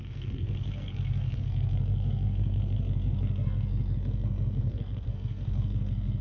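An engine running steadily at a low, even pitch, with a rapid regular pulse.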